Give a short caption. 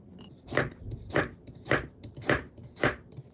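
Chef's knife slicing bell peppers into thin strips on a wooden cutting board.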